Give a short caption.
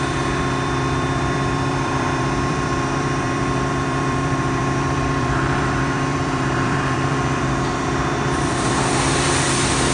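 Futura Millennium touchless car wash equipment running: a steady mechanical hum with a hiss.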